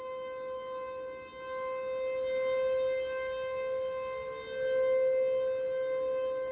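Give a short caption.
American Signal Tempest T-135 AC/DC rotating outdoor warning siren sounding its steady Alert tone, swelling and fading as the horn sweeps around.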